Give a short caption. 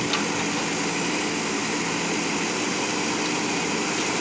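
JCB 3DX backhoe loader's diesel engine running steadily under digging load as the backhoe arm works, with a few faint clicks now and then.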